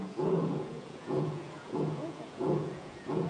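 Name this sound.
lion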